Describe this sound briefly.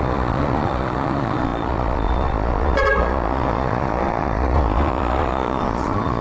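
Road traffic heard from a moving motorbike: engines running over a steady low rumble.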